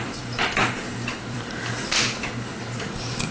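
A few light, scattered clicks of small metal clock parts and hand tools being handled and set down on a workbench, over a faint steady low hum.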